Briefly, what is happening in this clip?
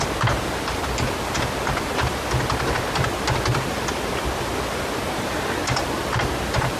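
Keys clicking on a computer keyboard as a command is typed, in two uneven runs with a lull between them.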